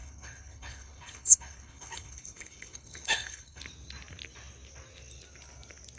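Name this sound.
marmoset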